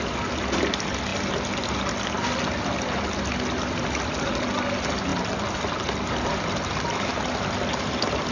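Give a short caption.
Decorative artificial-rock fountain: water pours steadily from its spout and splashes into the basin below, with a faint low hum underneath.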